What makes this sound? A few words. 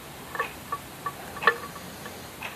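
clicks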